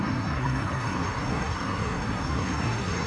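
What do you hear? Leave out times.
Freight train cars rolling past in a steady rumble.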